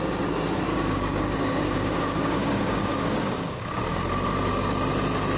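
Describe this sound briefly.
JCB 3DX backhoe loader's diesel engine running steadily as the machine works over a soil pile.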